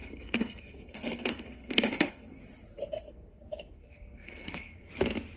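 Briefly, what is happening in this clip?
Close-up crunching and chewing of hard baked cornstarch chunks.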